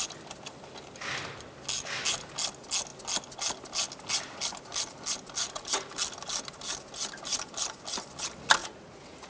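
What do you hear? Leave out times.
Hand ratchet clicking on an extension and spark plug socket as a new spark plug is snugged down: a few scattered clicks and knocks.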